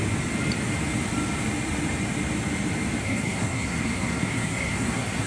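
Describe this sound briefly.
Steady hum and hiss of a Boeing 777-300ER's cabin ventilation while the airliner is parked for boarding.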